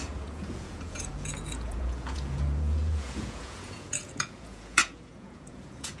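Cutlery and crockery clinking at a dinner table: a few sharp clinks in the second half, one louder than the rest. A low hum underneath fades out about halfway through.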